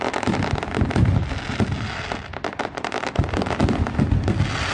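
Dense barrage of aerial fireworks bursting overhead: many rapid sharp cracks and pops mixed with repeated low booms.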